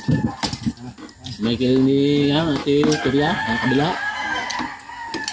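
A rooster crowing once, a long drawn-out call starting about one and a half seconds in, with sharp clinks of spoons and forks against plates and a metal wok scattered around it.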